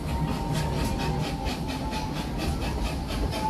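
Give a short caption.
Narrow-gauge park train's open passenger coaches rolling around a curve: a steady low rumble with rapid wheel clicking on the rails.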